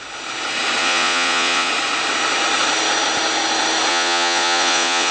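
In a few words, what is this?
leaf blower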